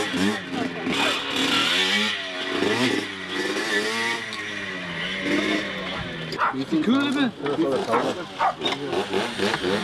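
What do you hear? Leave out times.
Small two-stroke moped engines revving up and down, their pitch rising and falling over and over.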